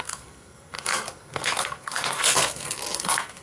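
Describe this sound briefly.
A model toy car cracking and crunching under sneaker soles as it is stomped on and crushed. The sound comes in irregular bursts of crackling and snapping, separated by short pauses.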